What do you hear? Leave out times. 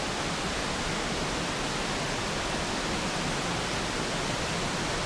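Steady rushing of Jacob Fork creek's water running over rocks, an even hiss.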